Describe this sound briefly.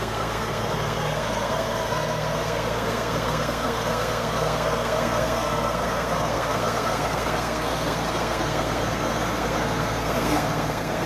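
GM1500A ride-on grass mower with a clippings collector, its engine running steadily and loudly.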